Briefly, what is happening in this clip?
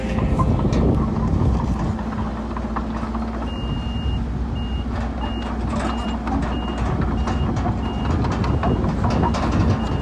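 Diesel engine of heavy earthmoving machinery running, with frequent sharp clanks and knocks.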